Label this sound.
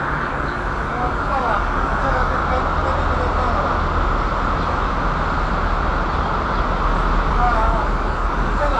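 traffic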